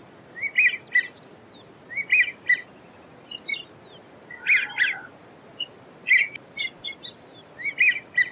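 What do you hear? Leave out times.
American wigeon drake giving its whistled calls.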